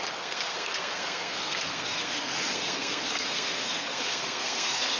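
Steady outdoor hiss of wind through the trees, with faint high chirps and ticks scattered through it.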